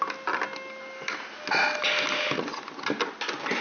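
Plastic LEGO bricks of a home-built candy dispenser clicking and knocking as its slide is worked to let candy out, with one louder clatter a little under two seconds in.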